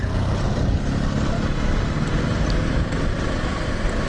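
Motorcycle engine running steadily at low revs while the bike is ridden along, with rushing air noise over the microphone.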